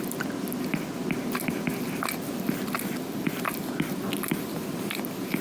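A cat grooming itself, licking its fur: faint, irregular wet clicks, a few a second.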